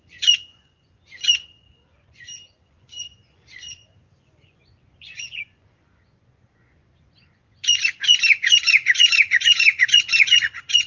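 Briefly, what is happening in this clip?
Grey francolin calling.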